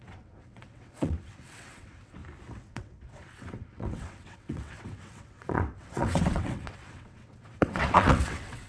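A puppy playing tug-of-war with a plush rope toy on bedding: scuffling and fabric rustling in scattered bursts, with a thump about a second in and louder bouts of tugging around five and a half and seven and a half seconds in.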